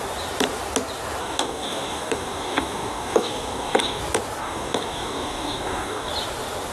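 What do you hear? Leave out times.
Female black woodpecker chiselling at pine roots with its bill while foraging for bark beetles: single sharp knocks at irregular intervals, not a drumming roll.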